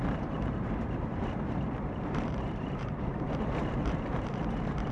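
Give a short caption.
A car driving along a forest road, heard through an in-car dashcam: a steady engine hum and tyre and road noise, with scattered small clicks and knocks throughout.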